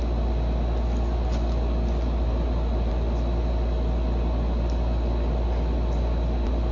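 A steady low machine hum with a faint even hiss, unchanging throughout, with a few faint ticks over it.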